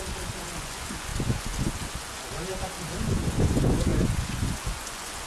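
Heavy rain pouring down in a steady hiss, with wind buffeting the microphone in low gusts that are loudest about three and a half seconds in.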